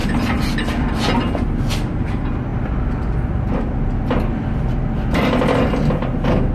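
Steel frame section of a chalk-making machine being dragged and shifted into place: scattered metal knocks and clanks over a low steady hum, with a louder scraping about five and a half seconds in.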